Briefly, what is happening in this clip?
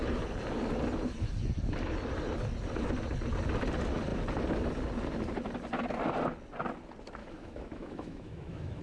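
Canyon Torque CF 9 mountain bike descending a dirt bike-park trail.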